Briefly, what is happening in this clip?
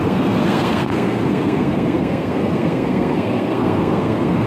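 Sea surf: waves breaking and foaming up the shore in a continuous rush that swells and eases as the waves come in.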